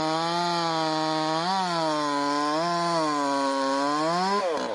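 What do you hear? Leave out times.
Muffler-modded Maruyama/Dolmar 5100S 50 cc two-stroke chainsaw cutting Turkey oak logs.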